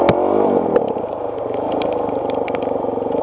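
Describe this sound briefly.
2007 Suzuki DR-Z400S's single-cylinder four-stroke engine running under load, its revs rising and falling with the throttle. Scattered sharp clicks and knocks run throughout.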